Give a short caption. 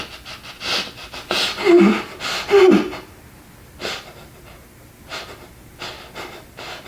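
A person sobbing in gasping breaths.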